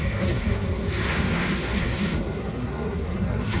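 Water spraying from a handheld shower sprayer into a plastic nursery pot, washing rice hulls off a small adenium's roots. The hiss fades about two and a half seconds in, leaving a steady low hum.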